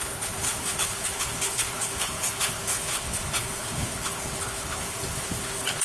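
Old alcohol-softened glue being rubbed and scraped off an RC helicopter part: a quick run of scratchy strokes, several a second, then a single sharp click near the end.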